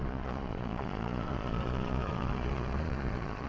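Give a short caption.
Roadside street noise.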